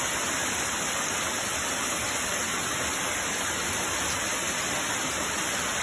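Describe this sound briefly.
Heavy rain coming down hard in a steady, even hiss.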